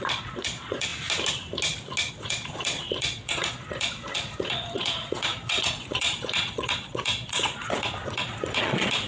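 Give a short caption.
Large pit bull eating from a stainless steel bowl.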